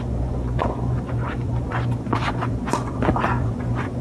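Tennis rally on a hard court: sharp racket-on-ball hits about half a second in and, loudest, about two and a half seconds in, with smaller ball bounces and shoe scuffs between. A steady low hum runs underneath.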